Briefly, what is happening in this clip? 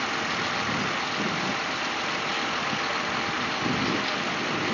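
Tractor engines running steadily as the tractors pull mounted ploughs through the soil.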